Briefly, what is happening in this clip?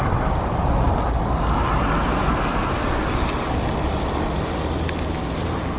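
Rainy street ambience.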